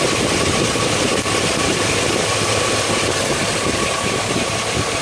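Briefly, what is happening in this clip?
Chevy Silverado's 5.3-litre LS V8 idling steadily, heard close at the alternator and belt drive, with a thin steady whine above it. The 385,000-mile engine, never taken apart, runs with nothing unusual to hear: not too bad for its mileage.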